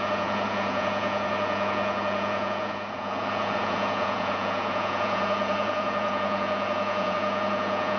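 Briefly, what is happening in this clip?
Metal lathe running, its spindle turning a 316 stainless steel bar while it is centre drilled and drilled from the tailstock. It starts with a low steady hum and a few clicks.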